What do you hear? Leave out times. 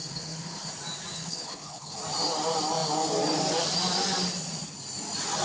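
FY450 clone quadcopter flying on its Hobby King 2210N 1000 kV motors with APC 9x4.7 props.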